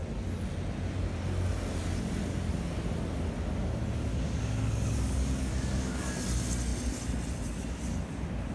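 Road traffic with a nearby engine running at a steady low hum; a brief high hiss comes in about six seconds in.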